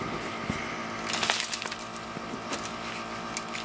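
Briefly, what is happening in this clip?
Potting soil scooped by hand from a bucket and dropped into a styrofoam cup.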